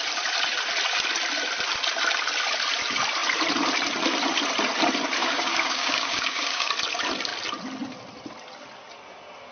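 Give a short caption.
American Standard Plebe toilet flushing.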